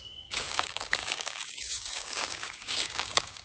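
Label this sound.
rooster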